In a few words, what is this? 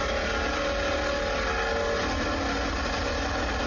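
aircraft engine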